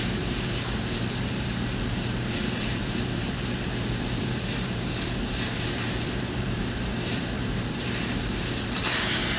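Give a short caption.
Oxy-acetylene cutting torch hissing steadily as it cuts through 1/8-inch steel plate.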